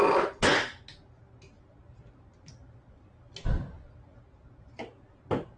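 Sharp clicks and knocks of hard plastic and metal parts handled while a print head's ink-filling mounting jig is reassembled. One loud snap about half a second in, then a few lighter clicks near the end.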